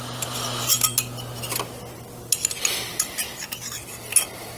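Light metallic clicks and clinks of a small steel bracket and its thumb screws being fitted against the metal front of a pizza oven, about six sharp clicks spread over a few seconds, over a steady low hum.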